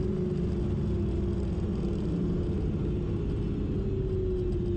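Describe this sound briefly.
Twin-turbo 427 cubic-inch LS V8 in a Camaro drag car at full throttle on a drag-strip pass, heard from inside the cabin: the engine climbs in pitch through several gear changes.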